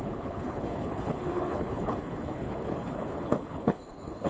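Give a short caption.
Passenger train coaches running on a curve, heard from the coach.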